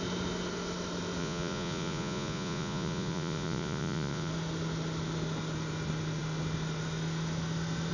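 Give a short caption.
Yamaha FZ6R inline-four motorcycle engine droning at a steady cruise, with wind and road noise.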